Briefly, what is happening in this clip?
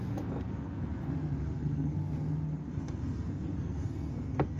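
A few scattered light clicks of metal as the brake wire is hooked onto the spin-dryer brake lever of a Hitachi washing machine, over a steady low background rumble.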